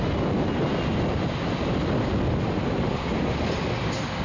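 Scania truck pulling a tanker semi-trailer drives past close by, its engine and tyres rumbling steadily, with wind buffeting the microphone. A short high hiss sounds about four seconds in.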